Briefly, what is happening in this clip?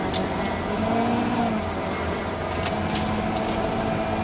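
Rally car's engine running hard at speed, heard inside the stripped, roll-caged cabin, its pitch wavering a little with throttle. Loose gravel and stones tick and clatter against the underbody throughout.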